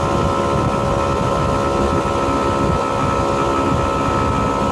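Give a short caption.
Honda NSR two-stroke motorcycle engine running at a steady cruise under way, heard from the rider's position, with wind buffeting the microphone.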